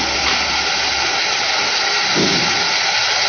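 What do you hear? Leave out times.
Tomatoes and greens sizzling in oil in a pressure cooker pan: a steady frying hiss.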